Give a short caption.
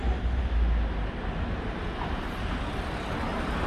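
Street traffic: cars going by on a road.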